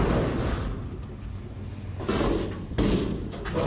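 Sheet-metal washing machine cabinet being handled and shifted, metal clattering, with two sharp metal knocks about two and three seconds in.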